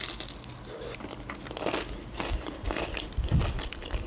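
Crunching bites and chewing of a crisp fried McDonald's pie crust: many short crackles.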